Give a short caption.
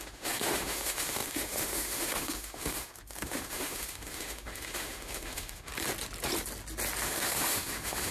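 Packaging crinkling and rustling as it is handled and opened by hand, in irregular spells.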